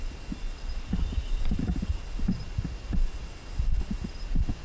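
Footsteps on a concrete floor and the jostling of a body-worn camera, low thumps about every two-thirds of a second as the wearer walks, growing heavier in the second half.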